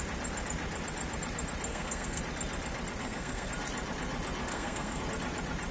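Steady low rumble of an idling motor vehicle engine, even throughout.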